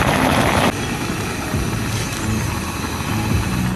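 Pot of instant noodles and eggs boiling hard on a gas camp stove, a dense bubbling crackle that cuts off suddenly about a second in. A much quieter, steady low hum follows.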